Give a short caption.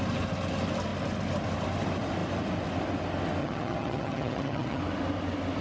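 Yanmar 850 crawler combine harvester working a rice field: its engine and harvesting machinery run with a steady, unbroken drone.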